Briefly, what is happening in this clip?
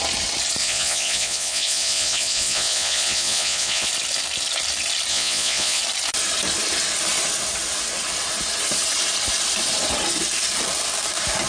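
Raw chicken pieces frying in hot oil in an aluminium pot: a loud, steady sizzle that starts suddenly as the meat goes in, with a metal spoon stirring and knocking against the pot.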